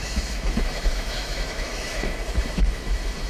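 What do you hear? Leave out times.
Alpine slide sled running down the concrete track: a low rumble with occasional thumps.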